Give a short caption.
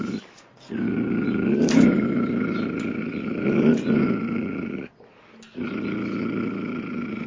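Mountain lion growling.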